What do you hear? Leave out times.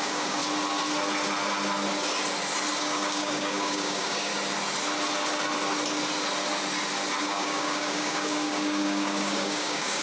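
Electric hand mixer running steadily, its beaters working in a bowl, with a steady motor hum and a few light clicks.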